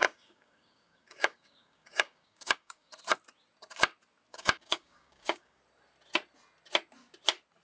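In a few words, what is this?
knife chopping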